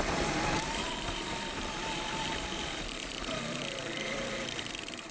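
Traxxas E-Maxx electric RC monster truck running fast over grass, heard from a camera on the truck. The motor and gear whine rises and falls in pitch with speed over a steady rumble of tyres and grass.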